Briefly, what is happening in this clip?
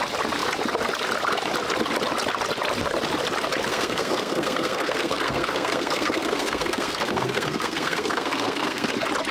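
A herd of pigs eating wet slop from a trough, a steady wet slurping and chomping with no let-up.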